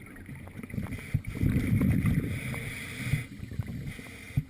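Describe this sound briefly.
Scuba diver breathing underwater through a regulator.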